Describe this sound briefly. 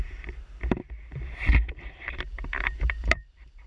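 A sailboat under way at sea: wind buffeting the camera's microphone and water rushing along the hull, a steady low rumble broken by irregular louder gusts and a few sharp knocks.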